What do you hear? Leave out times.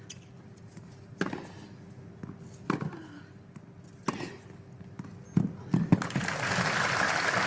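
Tennis rally.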